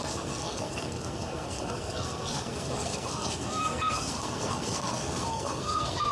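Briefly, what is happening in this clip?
Irish terrier puppies squeaking and yelping as they play-fight, with short high squeals again and again.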